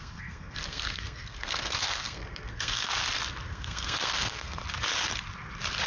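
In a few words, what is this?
footsteps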